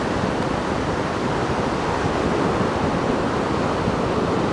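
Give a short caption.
Ocean surf breaking and washing up the beach.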